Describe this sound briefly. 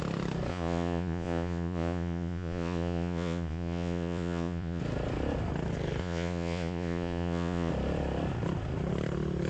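Race ATV engine running hard under throttle, its pitch rising and falling with the throttle, with scattered knocks and clatter of the quad bouncing over rough dirt.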